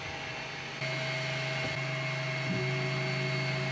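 Artillery Sidewinder X4 Pro 3D printer running, its stepper motors and fans making a steady hum. A louder hum starts about a second in and a further tone joins near the end, as the printer resumes work after a filament runout.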